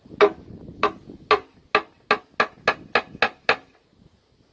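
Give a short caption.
Socket ratchet clicking as a 10 mm bolt is backed out.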